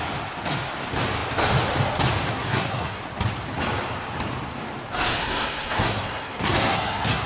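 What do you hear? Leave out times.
Several basketballs bouncing on a wooden gym floor.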